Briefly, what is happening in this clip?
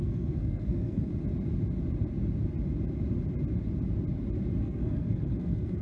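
Jet airliner's engines at take-off thrust, heard from inside the cabin as a loud, steady, low rumble through the take-off roll.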